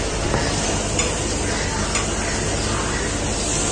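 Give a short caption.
Batter-coated potato fritters (aloo pakode) deep-frying in hot oil in a pan: a steady sizzling hiss with a few sharp crackles.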